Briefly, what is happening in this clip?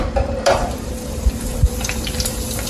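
Halved raw Brussels sprouts deep-frying in an electric deep fryer, the oil sizzling and crackling as the water in the sprouts boils off.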